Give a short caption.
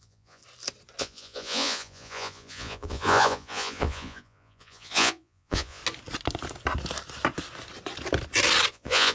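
A comic book being packed for shipping: packaging material rustling, scraping and tearing in irregular bursts, with several sharp knocks.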